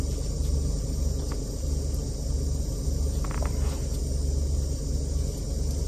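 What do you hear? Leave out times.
Car idling: a low, steady rumble heard inside the cabin.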